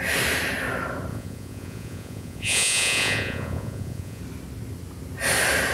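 A woman breathing out hard three times, about every two and a half seconds, each breath a hissing exhale as she lifts a dumbbell in a bent-over row; the middle breath is the loudest.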